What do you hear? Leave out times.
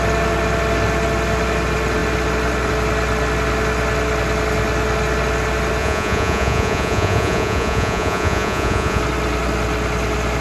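Heavy diesel truck engine idling steadily.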